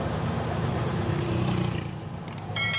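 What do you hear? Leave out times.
Riding on board an open-sided motor vehicle: the engine hums steadily with road and wind noise.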